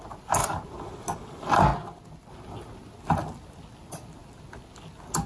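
Scattered small clicks and knocks of metal and plastic parts as the flywheel is worked out of a cassette tape mechanism, about six in all at uneven spacing, the loudest about one and a half seconds in.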